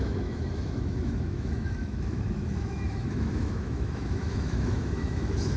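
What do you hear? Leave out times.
Double-stack container well cars of a Norfolk Southern intermodal freight train rolling past: a steady, loud rumble with the clickety-clack of wheels over the rail joints, and a few short high-pitched wheel squeals.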